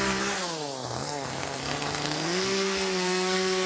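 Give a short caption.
Poulan 33cc two-stroke chainsaw running at full throttle while cutting through a log. Its pitch sags and climbs back several times as the chain works in the cut.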